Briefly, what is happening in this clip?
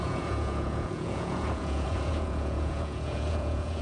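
Engine of a small off-road vehicle running steadily while being ridden along a trail, with a heavy low rumble that holds without a break.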